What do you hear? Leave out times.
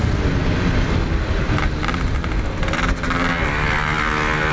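Yamaha RX-King's single-cylinder two-stroke engine pulling hard through the gears. Its note rises.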